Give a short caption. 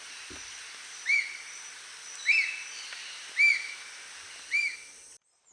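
Raptor calls.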